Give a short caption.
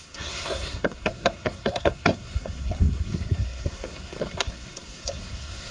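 Two-stroke oil pouring from a plastic measuring cup into a plastic gas can to mix premix fuel.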